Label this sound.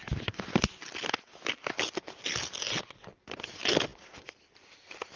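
paper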